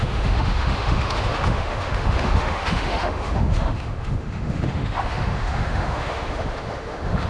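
Wind buffeting the microphone in uneven gusts, over the wash of small waves against shoreline rocks.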